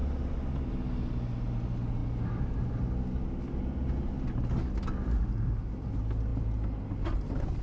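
Isuzu D-Max's diesel engine running under load as the ute drives through churned-up soft beach sand, heard from inside the cab as a steady deep rumble. A few short knocks from the vehicle jolting over the ruts come about four and a half seconds in and near the end.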